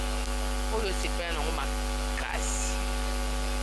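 Steady electrical mains hum, a low buzz with a series of constant tones, on an interview recording, with a few faint snatches of a voice beneath it.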